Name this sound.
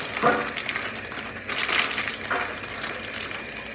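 plastic bag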